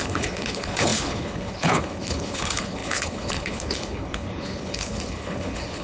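Snack packaging being handled: scattered rustles and light clicks of plastic wrappers, with the sharpest ones near the start and at about a half and one and a half seconds in.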